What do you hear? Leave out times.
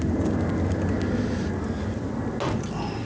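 A handful of knocks and clunks.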